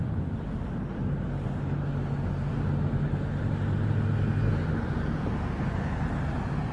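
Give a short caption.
Car driving on a road.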